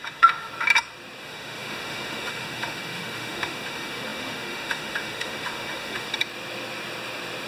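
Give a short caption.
Screwdriver driving the screws that hold the fuel tank onto a Homelite XP 1020 chainsaw housing.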